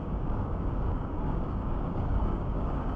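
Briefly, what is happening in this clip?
Steady low rumble of a vehicle on the move.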